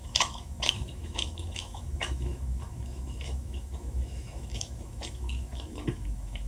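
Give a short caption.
Close-miked eating sounds: a person chewing and biting food, with many short, irregular mouth clicks.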